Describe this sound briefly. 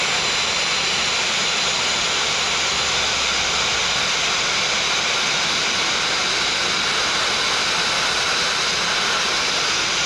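Abrasive blast nozzle running continuously: a loud, steady hiss of compressed air and grit striking the steel hull of a narrowboat as it strips the old coating.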